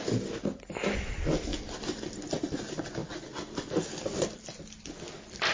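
Cardboard advent calendar door being pried and pushed open by hand and wrapped sweets pulled out: scratchy cardboard rustling and scraping with crinkling wrappers, a few sharp clicks in the first second and a louder scrape near the end.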